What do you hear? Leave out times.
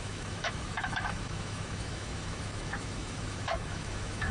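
A few light clicks and knocks as the cherry blank is clamped on the lathe.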